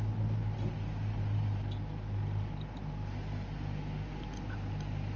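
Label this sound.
handling noise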